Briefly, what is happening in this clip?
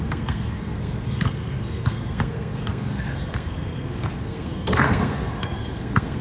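Scattered sharp knocks at irregular intervals over a steady low hum.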